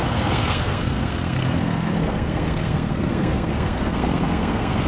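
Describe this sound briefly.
Dirt bike engine running at riding speed, mixed with the engines of nearby ATVs and other dirt bikes, at a steady loud level throughout.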